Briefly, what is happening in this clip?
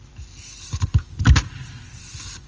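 Rustling and handling noises close to the microphone, with a few dull knocks.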